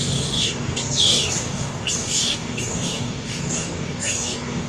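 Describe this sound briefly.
Birds chirping in quick short calls over a steady low engine hum from traffic.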